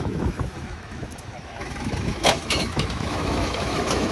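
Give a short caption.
A tractor's diesel engine runs throughout.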